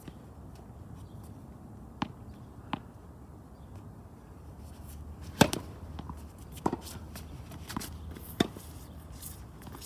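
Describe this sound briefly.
Tennis balls bouncing and being struck on a court.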